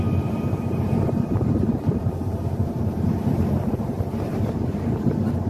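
Fishing boat's engine running with a low, steady rumble.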